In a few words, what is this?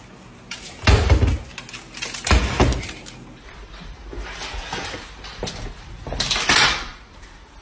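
cabinet door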